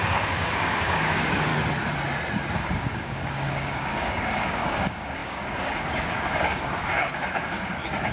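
Ashram Express passenger train's coaches running past at speed, a steady rush of steel wheels on rail. About halfway through the sound drops abruptly to a slightly quieter pass.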